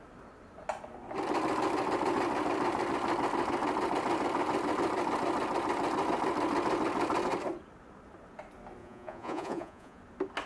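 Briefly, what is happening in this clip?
Electric domestic sewing machine stitching through waxed cotton canvas.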